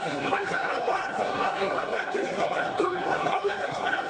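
Men talking, several voices overlapping at once, with no pause.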